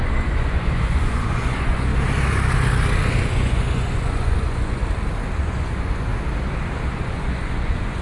聚盛里, Zhongshan District - Traffic Sound
Environmental sounds, Traffic Sound, Binaural recordings, Zoom H4n+ Soundman OKM II
Taipei City, Taiwan, 6 February 2014